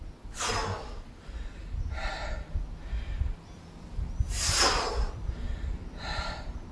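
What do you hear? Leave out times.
A man breathing hard while doing bodyweight squats.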